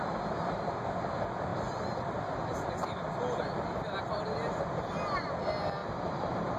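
Steady road and engine noise inside a car's cabin as it drives through a road tunnel.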